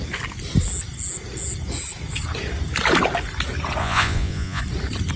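Handling noise with light splashing and a few sharp knocks as crabs are grabbed by hand in shallow water, over a steady low rumble. A faint high chirp repeats five times, starting about half a second in.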